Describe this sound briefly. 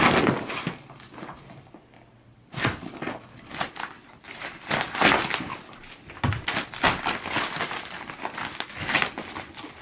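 A beagle biting, shaking and tearing a blow-up plastic alien: thin inflatable plastic crinkling and rustling.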